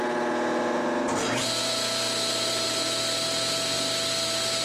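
A General 350 table saw is switched on about one and a half seconds in. Its motor spins up quickly, then runs steadily with the blade idling, giving a steady whine over a hiss. Before it starts, a steady humming machine is heard.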